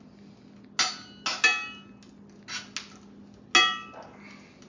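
Metal spatula clinking against a cast iron skillet while pushing butter around the pan: about six sharp, briefly ringing clinks, the loudest about three and a half seconds in. A steady low hum runs underneath.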